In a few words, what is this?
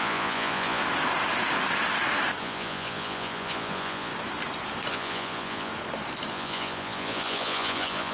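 pigeons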